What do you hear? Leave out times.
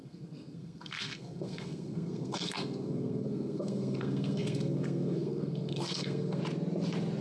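Soaked Purbasari red antibacterial bar soap, gone soft and mushy, being squeezed and mashed between wet hands in sudsy water: wet squelching with many sharp crackling pops.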